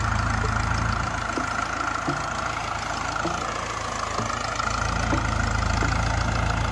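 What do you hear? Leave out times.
Ferguson TEF tractor's four-cylinder diesel engine running steadily under load while pulling a plough.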